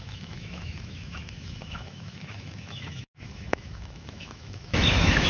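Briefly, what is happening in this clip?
Light rain: scattered drops tapping on an umbrella over a faint hiss.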